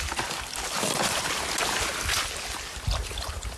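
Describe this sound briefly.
Gear being handled at close range: faint rustling and scattered clicks as a nylon bag is opened and a plastic bottle taken out.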